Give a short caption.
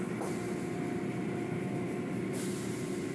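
Automatic car wash tunnel, heard from inside a car: steady running of the wash machinery with water spray and cloth strips.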